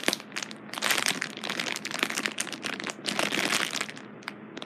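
Plastic packaging of a squishy toy crinkling as it is handled close to the microphone, dense rustling for about four seconds, then a few light clicks near the end.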